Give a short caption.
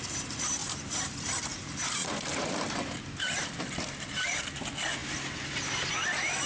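Brushless electric RC monster truck (HPI Savage Flux HP) driven in short bursts on grass and ramming a toy sports car: intermittent motor whine with knocks and rattles on contact, over a steady background noise.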